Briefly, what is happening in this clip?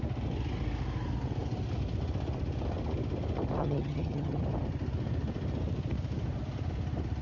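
Motorcycle engine running steadily under way, a continuous low rumble.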